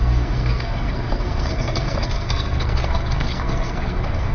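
Thinner pouring from a metal can into a plastic tub of varnish, a steady pour with faint small ticks of liquid, thinning the varnish about half and half.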